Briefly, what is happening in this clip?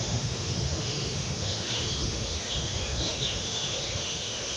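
Small birds chirping in the trees.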